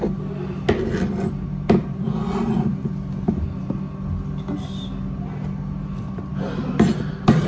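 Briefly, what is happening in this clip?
Kitchen knife chopping leeks on a cutting board.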